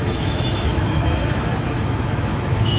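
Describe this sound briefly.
Vadas deep-frying in a large kadhai of hot oil, under a steady low rumble of motor traffic.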